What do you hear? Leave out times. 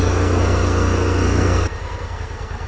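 Honda Africa Twin's parallel-twin engine running steadily at road speed.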